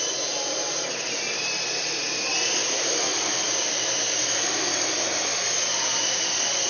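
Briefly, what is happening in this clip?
Syma S031G indoor RC helicopter's electric motors and rotors whining as it spins up from the floor and flies.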